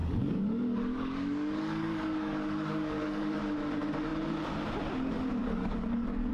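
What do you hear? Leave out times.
VW Golf Cabrio's VR6 six-cylinder engine revving hard under full throttle.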